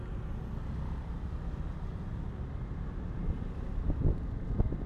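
Traffic noise from a motorcycle riding through congested city traffic: a steady low engine and road rumble. From about three and a half seconds in, louder irregular gusts of wind buffet the microphone as the bike picks up speed.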